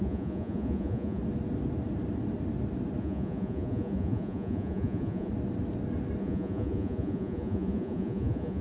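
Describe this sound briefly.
Cabin noise inside a Sydney Trains Waratah electric train on the move: a steady low rumble of wheels on track with a constant hum.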